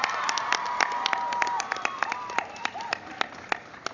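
Audience applauding. The clapping is dense at first and thins to scattered claps toward the end, with a few long, high calls from the crowd over it.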